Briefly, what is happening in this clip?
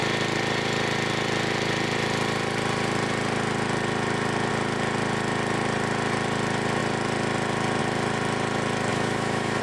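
Engine-driven generator running steadily under load from a large electric fan.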